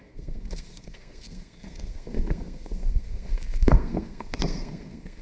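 People sitting down after a hymn: an irregular run of knocks, thumps and shuffling from seats, feet and hymn books, loudest about three and a half seconds in.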